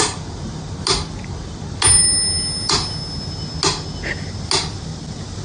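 Mechanical pendulum metronome ticking at a steady slow beat, about one tick a second, seven ticks in all. The tick about two seconds in rings with a bell-like tone, marking the accented beat.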